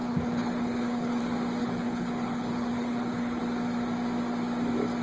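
Steady room hum: a constant low electrical or mechanical drone over a faint even hiss, with no speech.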